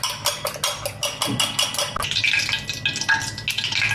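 Fork whisking beaten eggs in a bowl, clicking rapidly against the bowl at about six clicks a second. About two seconds in this gives way to a softer crackling hiss of oil heating in the frying pan.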